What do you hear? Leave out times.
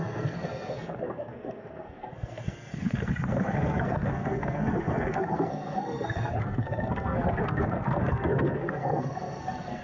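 Scuba diver breathing through a regulator underwater.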